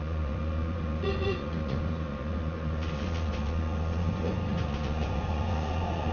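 Inside a Meitetsu 3150 series electric train: a steady low hum with held tones, and a short tone about a second in. Near the end the traction inverter and motor whine begins rising in pitch as the train starts to move.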